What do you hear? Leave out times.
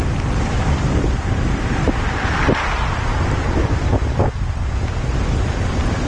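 Loud, steady wind rushing over an action camera's microphone at speed on a fast downhill ride, with a few short knocks scattered through it.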